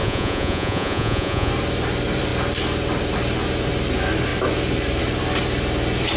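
Steady background hiss and low hum, broken by three light clicks and taps from small parts and tools being handled on a workbench.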